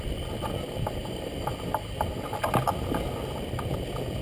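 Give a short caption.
Low, steady wind rumble with scattered small clicks and rustles of clothing and gear against the basket rim as a jumper climbs over the edge of a hot air balloon basket.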